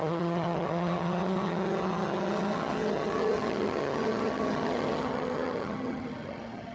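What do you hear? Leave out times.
Tuned BMW M8's twin-turbo V8, with upgraded turbochargers and a sport exhaust, running at full throttle on a chassis dynamometer.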